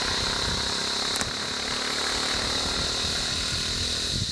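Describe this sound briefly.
Roadside outdoor ambience: wind buffeting the microphone, vehicle engines running nearby, and a steady high-pitched drone throughout.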